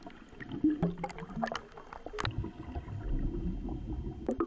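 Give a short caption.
Underwater recording of a swimmer: muffled water movement and bubbling with scattered sharp clicks and knocks.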